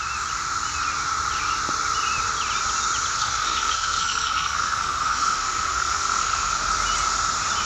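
Chorus of 17-year periodical cicadas: a steady drone at one pitch, many males calling together without a break.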